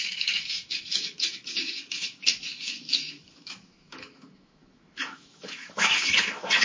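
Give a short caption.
Metal tools and fittings clinking, knocking and rattling in a plastic tray as a radiator's microbore pipework is worked on by hand, in scattered clicks and knocks.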